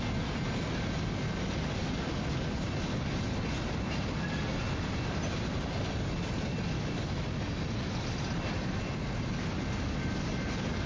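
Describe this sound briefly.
Empty coal cars of a freight train rolling steadily past: a continuous rumble of steel wheels on rail with clickety-clack over the joints and faint steady high ringing from the wheels.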